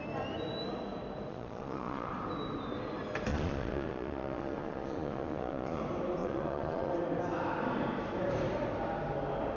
St. Gallen (CH), main station hall, sqeaking doors
half automatic entrance doors, huge swing doors made from wood, sqeaking. recorded june 16, 2008. - project: "hasenbrot - a private sound diary"
St. Gallen, Switzerland